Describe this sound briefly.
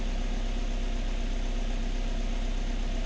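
Suzuki Swift's 1.3-litre four-cylinder engine idling steadily, heard from inside the cabin. It is idling a little high, over 900 rpm, and is not yet fully warm. The car has a brake-booster vacuum leak that makes it run lean at idle.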